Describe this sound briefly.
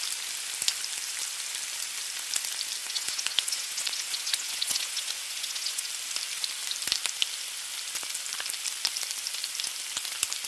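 An egg frying in a pan: a steady sizzling hiss with frequent sharp crackles and pops.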